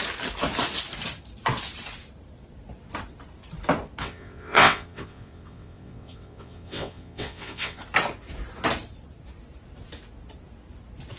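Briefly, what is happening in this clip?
Plastic shrink wrap being torn and crumpled off a Blu-ray case.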